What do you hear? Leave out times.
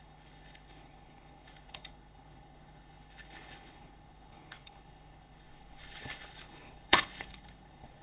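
A thick piece of Tony's Chocolonely dark chocolate with gingerbread crumbs snapping as it is broken by hand.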